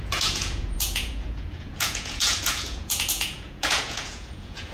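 A plastic pet carrier clicking and rattling as a hand handles its top: a run of about eight short, sharp, irregular clicks, bunched through the middle and trailing off before the end.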